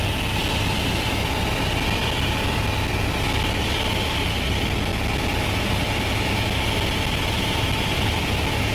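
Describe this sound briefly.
Steady drone of a helicopter's engine and rotor heard from inside the cabin in flight: a deep hum under a broad rushing hiss.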